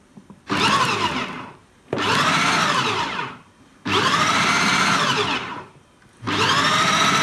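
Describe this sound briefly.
Idealife IL-222 800 W electric food processor blending beef and tapioca flour into meatball paste. It gives four short bursts, each whine rising as the motor spins up and falling as it stops.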